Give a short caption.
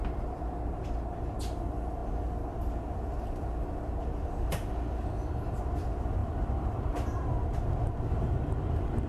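Toei 10-300 series electric train running on the rails and gathering speed.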